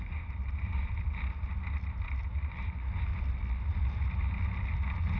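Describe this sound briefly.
Airflow rushing and buffeting over a camera mounted on top of an electric RC sailplane as it glides with its motor off.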